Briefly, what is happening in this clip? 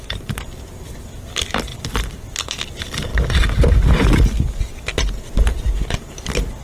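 Fingers crushing and crumbling dried gym chalk reforms. Many scattered crisp cracks and snaps as chunks break, with soft gritty crunching of powder between them and a couple of heavier crunches along the way.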